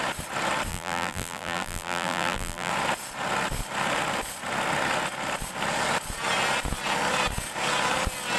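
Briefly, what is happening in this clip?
Bandsaw blade teeth being sharpened one after another against a spinning disc on a motor-driven arbor.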